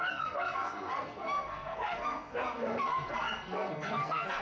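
Many huskies barking and yipping at once, their calls overlapping in an unbroken chorus.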